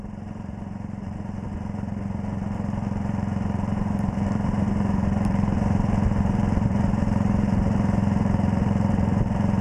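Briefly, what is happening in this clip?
1939 Red Panther Model 40's single-cylinder engine running steadily while the motorcycle is ridden.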